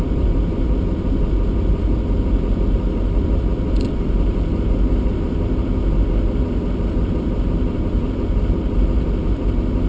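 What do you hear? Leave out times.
Car driving slowly on a snow-covered road, heard from inside the cabin: a steady low rumble of engine and road noise. It is held back on engine braking, with no revving.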